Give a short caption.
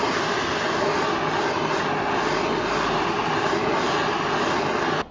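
A dead-blow mallet strikes a Honda CR500's engine cases a few times while a case splitter pulls the halves apart.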